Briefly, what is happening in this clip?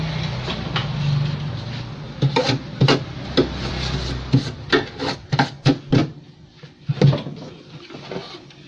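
A CRT TV's circuit board and plastic chassis parts being handled and fitted back together.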